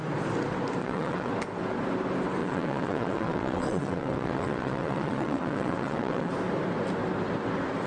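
Steady rushing background noise with a faint low hum, as loud as the speech around it.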